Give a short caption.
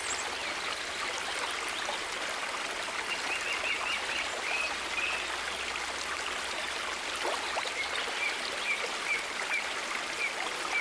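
Woodland stream running over rocks in a steady rush.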